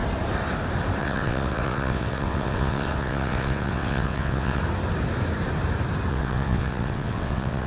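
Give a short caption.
Flame weeding machine running.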